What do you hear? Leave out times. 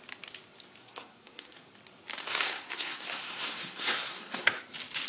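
Plastic food packaging crinkling in short, irregular rustles as it is handled: a plastic-wrapped multipack of ramen noodles and wrapped fruit bars being picked up and set down.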